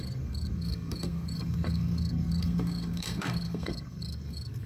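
A cricket chirping steadily in evenly spaced high pulses, about four a second, over a low steady hum, with a few sharp clicks from wires and a small circuit board being handled, the loudest about three seconds in.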